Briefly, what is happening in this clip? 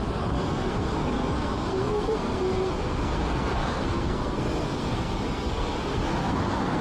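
Ocean surf breaking and washing up the beach in repeated surges, with wind rumbling on the microphone.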